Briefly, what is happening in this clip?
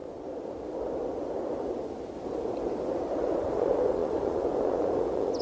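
A soft, even rush of ambient noise that grows gradually louder.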